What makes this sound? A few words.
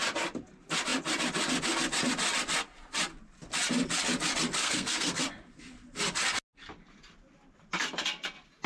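scraping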